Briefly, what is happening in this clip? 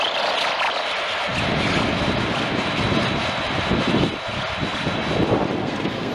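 Static and hiss from an AM radio tuned to a weak, distant station, with the sound cut off above about 4 kHz. The noise shifts in body as the signal fades.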